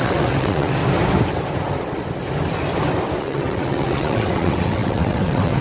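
Heavy rain and storm-force wind beating on a car, heard from inside the cabin: a steady rushing noise with a low rumble underneath.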